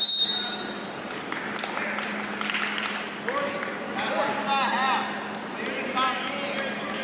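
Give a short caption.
Gym crowd noise with shouted voices from spectators and coaches over a steady low hum.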